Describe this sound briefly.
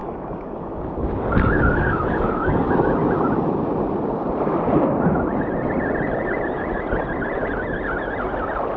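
Surf washing through shallow water over reef rocks, with wind rumbling on the microphone.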